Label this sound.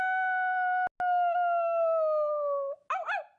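howl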